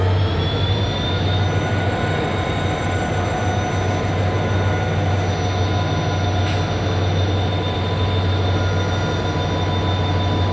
Tunis Centre, Tunis, Tunesien - tunis, main station, two trains
Standing between two train tracks at the main station. A long recording of two old trains standing at the tracks of the terminus with running engines making funny air release sounds. A third train arrives slowly driving backwards. A train service engineer positions some metal poles at the train track.
international city scapes - social ambiences and topographic field recordings